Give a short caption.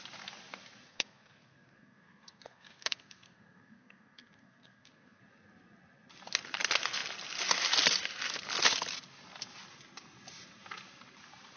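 Close handling of a glass beer bottle on a wooden table.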